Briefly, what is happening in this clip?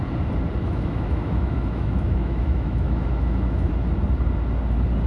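JR Central 313 series electric train running at speed, heard from inside the driver's cab: a loud, steady rumble of wheels on rail.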